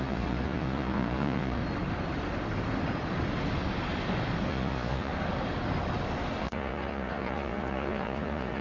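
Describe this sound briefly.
Inland cargo ship's diesel engine running steadily.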